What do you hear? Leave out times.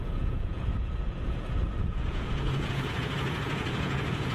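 Massey Ferguson 87 combine harvester at work threshing barley: its engine runs steadily under load beneath the dense, even noise of the threshing machinery.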